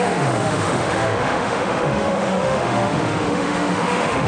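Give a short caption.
Engines of several winged Modified speedway race cars running hard in a pack, the pitch rising and falling again and again as the cars accelerate down the straights and lift into the turns.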